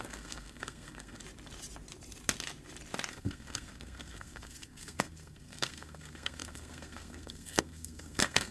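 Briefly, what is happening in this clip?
Dyed gym chalk being crushed and crumbled, a run of irregular dry crunches and crackles with a few sharper snaps.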